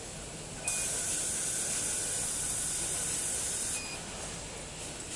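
Compressed air hissing from the tray denester's pneumatic system. It switches on abruptly about half a second in, holds steady for about three seconds, then cuts off sharply.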